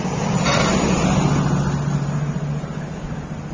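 A pickup truck drives past close by: its engine note swells as it approaches, drops in pitch as it goes by, then fades away.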